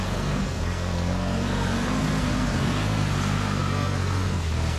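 ATV engine running steadily under throttle, its pitch wavering up and down a little about halfway through, over a constant hiss of noise.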